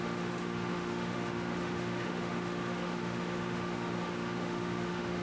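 Steady machine hum from a running room appliance, several unchanging tones over a low hiss, with a few faint small clicks of hardware being handled.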